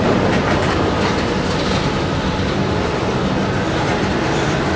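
Coal hopper wagons of a freight train rolling past close by: a steady rumble of steel wheels on rail with occasional clacks.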